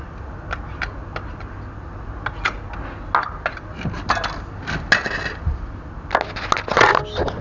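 Irregular clicks, taps and scrapes of a putty spreader and hand tools working filler against a ship's hull, becoming louder and more frequent over the last few seconds, with a cluster of heavier knocks near the end.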